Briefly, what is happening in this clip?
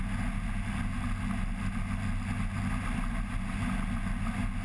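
Flex-wing microlight trike's engine and pusher propeller running at a steady, unchanging drone in flight.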